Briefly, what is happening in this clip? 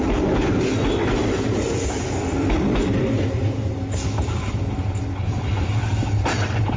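Echizen Railway electric train running close by, its wheels clacking over rail joints.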